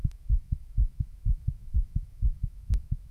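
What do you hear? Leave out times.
Fast human heartbeat recorded up close.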